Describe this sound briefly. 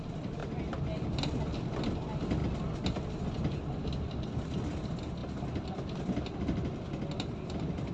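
Steady engine and tyre noise heard from inside a moving vehicle on the road, with scattered light clicks and rattles.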